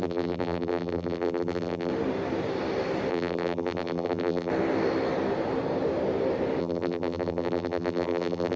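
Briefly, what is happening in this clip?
Fokker 100 jet airliner on final approach, its Rolls-Royce Tay turbofans giving a steady drone with a thin high whine.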